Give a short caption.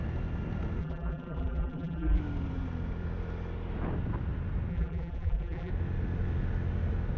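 Small motorbike engine running steadily while riding along a street, with road and wind noise.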